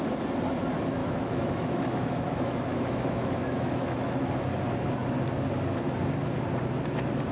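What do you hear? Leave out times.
Hovermarine sidewall hovercraft running, its engines making a steady, even drone over a constant rush of noise.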